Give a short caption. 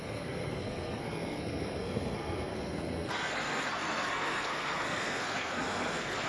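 Floodwater rushing fast through a street, a steady noise of moving water.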